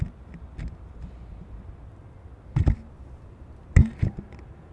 Cine Ópera, Col. San Rafael - Interior Cine Ópera
Grabación realizada al interior de la nave principal del legendario Cine Ópera, actualmente abandonado. El objetivo era registrar ecos de la memoria sonora del lugar, capturar el "silencio" y la resonancia de sonidos del exterior. Se logran escuchar pasos explorando el impresionante lugar, ya vacío de butacas o vestigios de lo que llegó a ser. Al final del track las campanas de la iglesia de San Cosme y Damián se hacen presentes señalando la hora, así como el tronido del cielo anunciando posible lluvia.